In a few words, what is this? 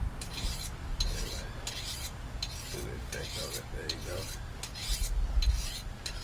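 microphone rubbing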